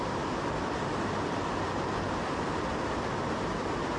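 Steady rush of a river flowing over shallow rocks and riffles.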